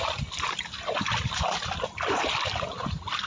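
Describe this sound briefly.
Footsteps wading through shallow water in a flooded rice paddy: irregular sloshing and splashing with each step.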